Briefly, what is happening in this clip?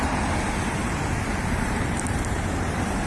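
Steady low rumble of distant city traffic, with a few faint high ticks.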